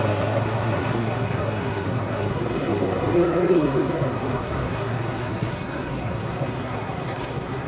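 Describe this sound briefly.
Airbus A320-214 jet airliner on final approach, its CFM56 turbofans giving a steady rushing roar with a faint whine that falls slowly in pitch.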